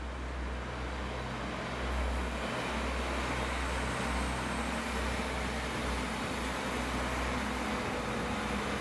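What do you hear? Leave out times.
A train passing close by.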